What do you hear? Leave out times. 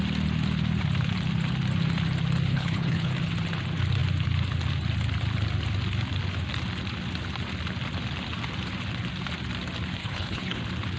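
Light rain falling on leaves and wet ground: a steady hiss dotted with fine drip ticks.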